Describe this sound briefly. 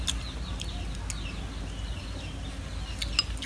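Domestic chickens clucking and calling.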